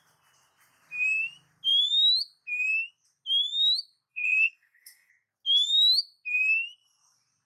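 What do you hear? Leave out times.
Oriental magpie-robin (kacer) singing. It opens with a rapid run of varied notes.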